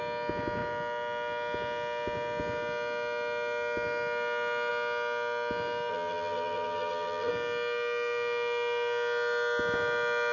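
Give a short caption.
Rotating outdoor warning siren sounding a steady, held tone, loud and slowly swelling and fading as the horn turns toward and away from the listener.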